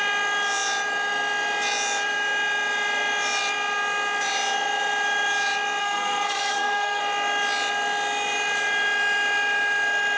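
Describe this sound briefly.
Surface grinder running with a steady whine from its wheel and spindle.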